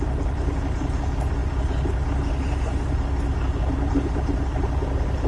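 Steady low rumble of a truck's engine heard from inside the cab, with a faint steady hum over it.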